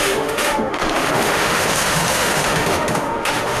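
Coin pusher machine running: its motorized pusher shelf sliding under a heap of quarters, with a steady clatter of coins clinking and scraping against each other, and a sharper click about a second in.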